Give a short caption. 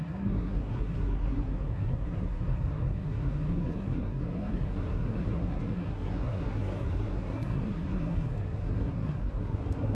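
Mazda MX-5 NB 1.8's inline-four engine, heard from inside the cabin while being driven hard on a race track.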